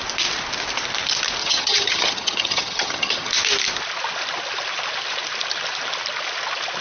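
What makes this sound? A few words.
wisteria pods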